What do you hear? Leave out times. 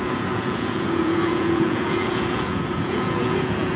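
Norfolk Southern diesel freight train running by, a steady rumble of locomotive engines and rolling wheels with a few steady humming tones over it.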